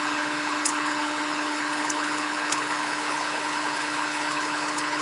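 Steady low hum and hiss, with a few faint clicks of a screwdriver on the beard trimmer's plastic housing.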